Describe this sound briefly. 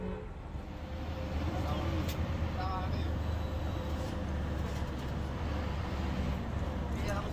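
Inside a Hino AK8 bus: the diesel engine runs steadily.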